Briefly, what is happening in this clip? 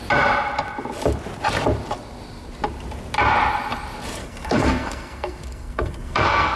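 A long metal rod knocking out the spark plug tube seals from an aluminum valve cover: about half a dozen sharp, irregularly spaced knocks, each with a short ring after it.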